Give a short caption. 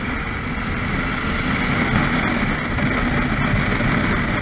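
Onboard sound of a motorcycle being ridden.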